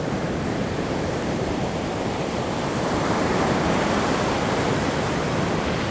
Komos Beach, Festos, Greece - Waves on Komos
During a windy night, the sound of the waves was captured. Due to the length of the beach there is a slight reverbation, as you can listen to the wave reaching the shore in tdifferent timings.
13 August 2017, ~02:00